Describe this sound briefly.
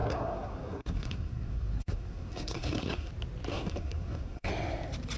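Paper rustling and crinkling as hands handle and open a handmade paper parcel, with scattered sharp ticks and taps.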